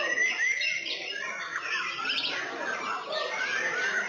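White-rumped shamas (murai batu) singing in competition: several birds at once, with dense overlapping whistles, rising and falling glides, trills and harsher notes.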